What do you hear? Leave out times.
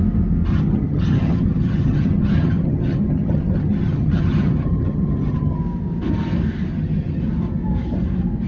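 Tatra T4D tram running, heard from inside the passenger compartment: a steady low rumble and hum of the wheels on the rails and the car.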